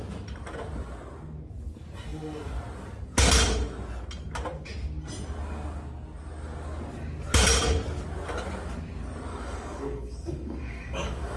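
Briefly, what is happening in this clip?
A 405 lb loaded barbell set down on a rubber gym floor between deadlift reps.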